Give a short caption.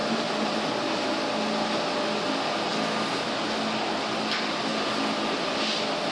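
Steady whirring noise from a running machine, with a faint constant hum, unbroken throughout.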